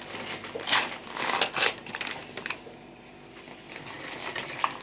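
Paper towel rustling and crinkling as a crumbly baked cornstarch brick wrapped in it is handled and broken, with scratchy bursts about a second in and a few light clicks later.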